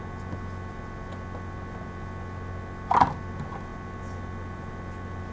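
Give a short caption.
Steady low electrical hum with a few handling noises.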